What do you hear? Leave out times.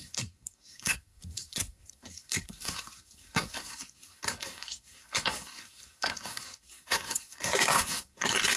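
Fingers squishing, pressing and poking textured slime, giving irregular sharp clicks, crackles and small pops.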